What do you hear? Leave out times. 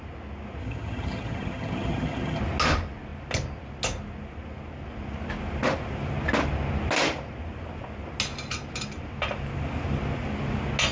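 Sharp, irregularly spaced metal strikes: a hammer on a hand punch and the anvil, driving a hole through a hot iron bar, with lighter clinks of tools and the workpiece on the anvil in between. A steady low hum from the coal forge's air blower runs underneath.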